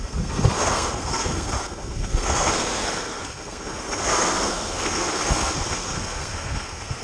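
Skis turning on groomed snow: three swelling hisses as the edges scrape through each turn, over a steady low rumble of wind on the microphone.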